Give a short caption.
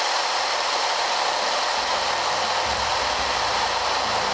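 F4U-4 Corsair's Pratt & Whitney R-2800 radial engine and rushing air, heard from inside the cockpit in flight as one steady, loud, unbroken noise.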